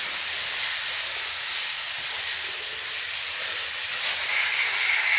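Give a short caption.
Battery-powered toy train engine running along plastic track.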